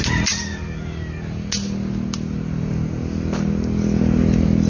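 Sharp metallic clicks and clacks from a Beretta M92FS 9mm pistol being handled: a quick cluster in the first half second with a brief ring, a loud single click about 1.5 s in, and fainter ones after. A low steady hum grows slowly louder underneath.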